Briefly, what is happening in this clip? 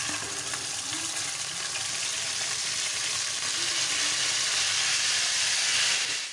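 Hot oil sizzling on a tawa griddle.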